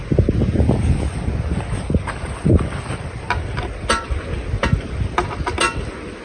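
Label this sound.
clicks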